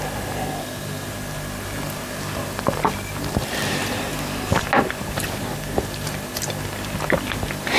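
A man sipping and swallowing lager and tasting it, with faint mouth sounds and a few light clicks, the sharpest about five seconds in, over a low steady room hum.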